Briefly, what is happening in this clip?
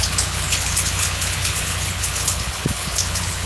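Freezing rain and drips from ice-coated trees pattering steadily, with many sharp ticks of ice and water hitting surfaces.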